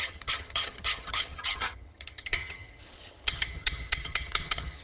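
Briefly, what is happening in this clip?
Hand tools working on a car's front brake assembly: a socket ratchet clicking in quick runs as bolts are driven, with metal parts clinking and rubbing between the runs.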